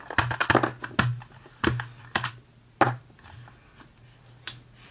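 AA batteries being pulled out of the plastic battery compartment of an automatic insect sprayer: a series of sharp, irregular clicks and knocks of battery against plastic.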